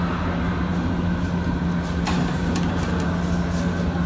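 Steady low room hum, with a few faint clicks about one and a half seconds in and again near the end, as a plastic water bottle and a glass test tube are handled while water is poured.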